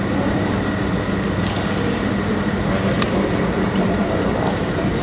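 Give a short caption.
Large indoor hall ambience: a steady low hum with indistinct background voices and a few faint clicks.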